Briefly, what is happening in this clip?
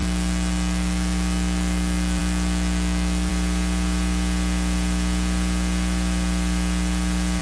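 Steady electrical mains hum with its overtones and a constant hiss, unchanging throughout: the noise floor of the transfer of silent film footage, with no other sound.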